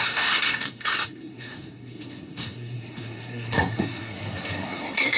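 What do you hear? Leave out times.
Small metal pieces clinking and rattling as they are handled, in a few short bursts.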